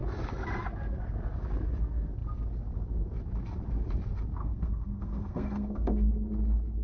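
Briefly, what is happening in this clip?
Domestic goose calling in short repeated honks, with scattered sharp knocks and a steady low rumble underneath.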